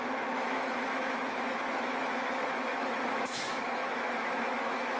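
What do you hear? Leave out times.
Large Lehmann engine lathe running steadily under power, its headstock drive giving a steady hum with a whine over it, while a single-point tool cuts a thread on a large steel tube.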